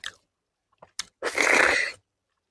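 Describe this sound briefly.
Eating beef bone marrow: a small fork scraping marrow out of cut bones, with chewing and crunching. The sounds come in irregular spurts with pauses between them, and several are louder.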